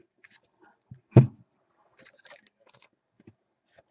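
Light clicking and rustling of baseball cards being handled, with one sharp thump about one and a half seconds in.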